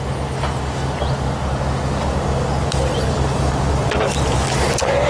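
A putter strikes a golf ball with one sharp click about two and a half seconds in, followed about a second later by fainter knocks as the short putt drops into the cup. A steady low motor hum runs underneath.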